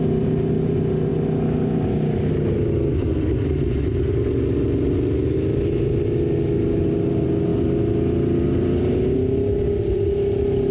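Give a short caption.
Sport motorcycle engine running under load on a fast ride, its pitch holding steady for long stretches and dropping and climbing again several times as the throttle is rolled off and back on through the bends.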